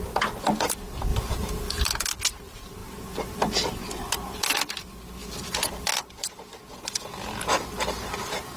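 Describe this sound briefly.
Gloved hands handling a handheld automotive multimeter, making scattered sharp plastic clicks, taps and rubbing, over a steady electrical buzz.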